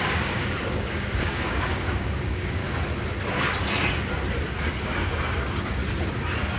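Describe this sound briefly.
Loaded coal hopper cars of a long freight train rolling past: a steady rumble of steel wheels on the rails.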